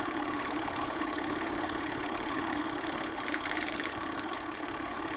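8mm film projector running with a steady mechanical hum and clatter. A short run of rapid ticking comes between about two and a half and four seconds in.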